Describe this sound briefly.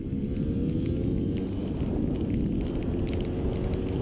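Honda 70cc street-class racing bike's single-cylinder engine heard onboard at race pace, revving up along the straights and dropping off for the corners, over and over.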